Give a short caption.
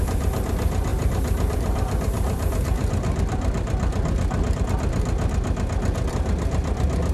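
Diesel engine running steadily at idle with a fast, even knock.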